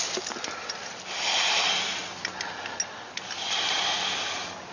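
Heavy breathing of a man straining at a chain wire strainer: two long breaths, with a few light clicks of the strainer's chain between them.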